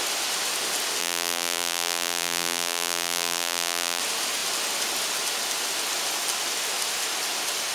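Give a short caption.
Steady rain falling during a thunderstorm, an even hiss that holds at one level throughout.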